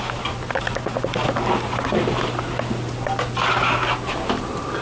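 Handling noise: a quick run of light clicks and knocks about a second in, and rustling near four seconds, over a steady low hum.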